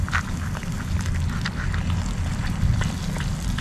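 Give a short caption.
An egg frying in a nonstick pan over a Trangia alcohol burner.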